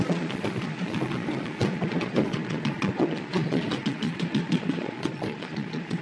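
Log flume ride boat clattering and rumbling along its trough, with a steady low mechanical rumble and many rapid, irregular clicks and rattles.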